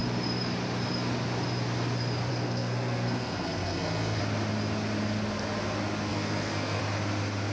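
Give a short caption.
Diesel engine of a lifeboat launch tractor running as it drives along the road, its engine note shifting a few times, over a steady background rush of noise.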